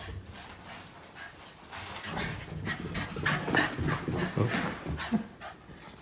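Jack Russell terrier panting in quick, repeated breaths after running about. The panting grows louder about two seconds in and fades again near the end.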